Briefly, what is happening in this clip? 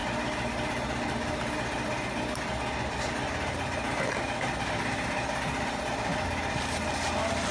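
A steady mechanical hum running at an even level.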